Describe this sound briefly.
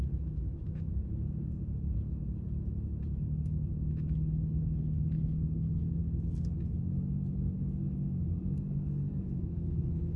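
Low rumble of a vehicle's engine and tyres heard from inside the cabin while driving, the engine note shifting in pitch now and then, with a few faint ticks.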